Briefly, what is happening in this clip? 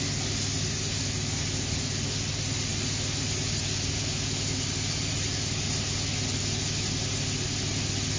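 Pork fillets with garlic sizzling steadily in hot olive oil in frying pans.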